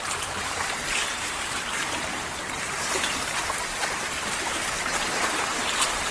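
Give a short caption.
Steady wash of seawater against jetty rocks, an even rushing noise with faint small splashes.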